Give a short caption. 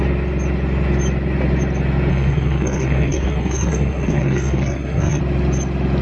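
Fishing boat's engine running steadily at a constant speed: an unbroken low drone.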